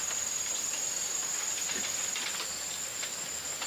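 Insects calling steadily, a continuous high-pitched shrill, with a few faint clicks.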